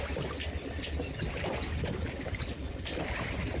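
Wind gusting on the microphone over the low rumble of a passing motorboat, with water sloshing against the side of a small boat.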